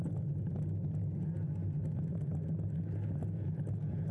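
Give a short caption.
A motor vehicle running steadily: an unbroken low drone, with frequent light rattles and clicks over it.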